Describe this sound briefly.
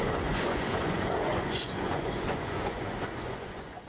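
Steam train crossing a steel trestle bridge: a steady rumble and clatter of wheels on the rails.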